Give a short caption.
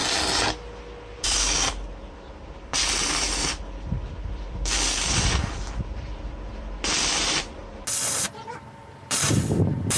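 Stick (MMA) arc welder tack-welding steel brackets to a compressor tank.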